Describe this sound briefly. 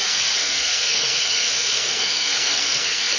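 Power drill with a 4.5 cm round cutting bit boring through a wooden panel.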